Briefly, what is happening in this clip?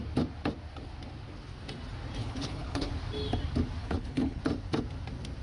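Cleaver chopping roasted meat on a chopping board.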